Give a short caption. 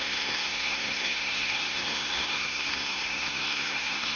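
Xenon HPW2160 cordless pressure washer running steadily with a high whine, its water jet hissing on wet floor tiles as it sprays off moss.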